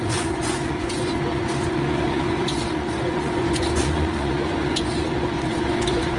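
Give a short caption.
Steady kitchen hum with a held low tone and a hiss, with faint light clicks and water sounds as boiled shimeji mushrooms are scooped out of hot water in a wok with a metal skimmer.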